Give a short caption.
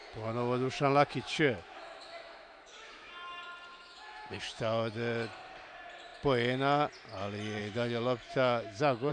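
A basketball dribbled on a hardwood court during live play.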